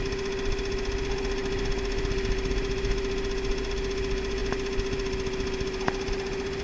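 Outboard motor running steadily at trolling speed, an even engine hum, with two faint ticks late on.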